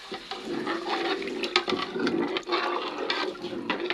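Metal ladle stirring rice in water in a metal cooking pot: the liquid sloshes, with several sharp clinks of the ladle against the pot.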